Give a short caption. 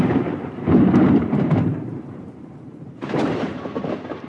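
Heavy hailstorm.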